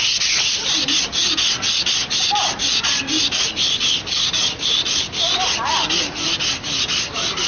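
A coat of lacquer on a round Burmese lacquerware piece being sanded by hand. The hand rubs it in quick, even back-and-forth strokes, about three to four a second, each a hissing scrape.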